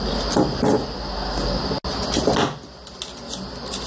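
Handling noises of a ribbon bow being worked by hand: a few short light clicks and knocks, the first two close together about half a second in and another about two and a half seconds in, with soft rustling between. A faint steady high tone runs underneath.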